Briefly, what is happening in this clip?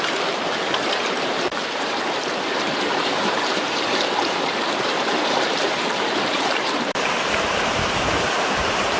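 Fast, swollen river rushing over rocks: a steady, even rush of water.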